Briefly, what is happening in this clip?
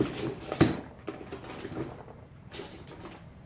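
Scissors snipping the edge of a thin plastic servo cover.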